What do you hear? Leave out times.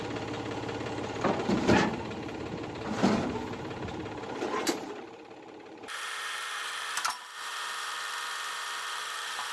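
Tractor engine running steadily at a fixed speed while its front loader works.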